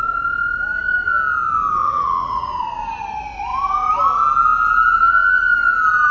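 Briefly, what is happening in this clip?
Ambulance siren wailing.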